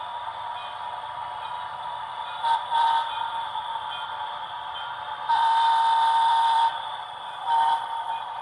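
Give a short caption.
HO scale Nickel Plate Road diesel switcher's sound system running its engine sound steadily as the locomotive moves, with horn signals.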